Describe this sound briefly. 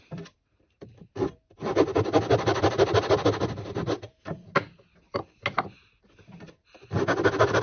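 Brass-backed tenon saw cutting the shoulders of a halving joint across a piece of timber, in four bouts of quick back-and-forth strokes with short pauses between.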